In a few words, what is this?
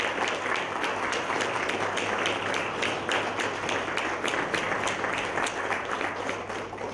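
applause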